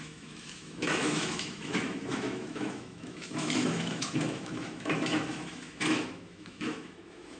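Castor wheels of a welded steel-tube smoker stand rolling over brick tiles, the frame and half-barrel trough rattling and clunking with several louder bumps as it is pushed and turned.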